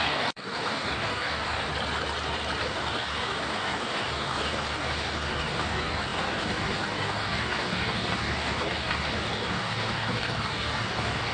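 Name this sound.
pump discharge water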